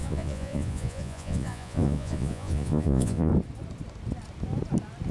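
Horse hooves plodding at a walk, irregular low thumps, with indistinct voices.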